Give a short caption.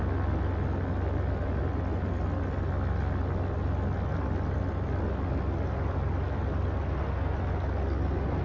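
Paramotor (powered paraglider) engine running at a steady throttle in flight: a constant low drone with wind noise on the microphone.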